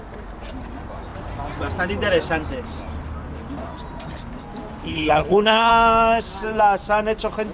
Pacífico, Madrid, Madrid, Spain - Pacífico Puente Abierto - Transecto - 10 - Calle Cocheras. Hablando con Alejandro de radios y de fútbol
Pacífico Puente Abierto - Calle Cocheras. Hablando con Alejandro de radios y de fútbol